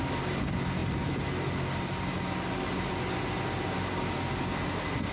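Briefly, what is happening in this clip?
Steady low mechanical hum made of several fixed low tones.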